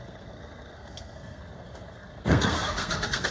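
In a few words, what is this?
truck engine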